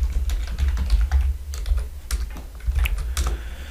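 Typing on a computer keyboard: a quick run of keystrokes that stops shortly before the end, over a low steady hum.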